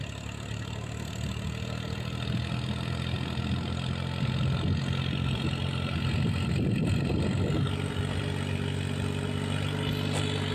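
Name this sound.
tractor engine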